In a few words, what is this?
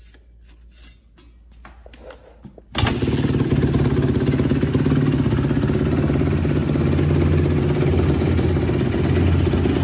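dirt bike engine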